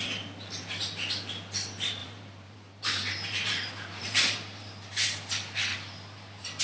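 Paintbrush scrubbing across a large canvas in short, irregular scratchy strokes, with footsteps on a tiled floor, over a steady low hum.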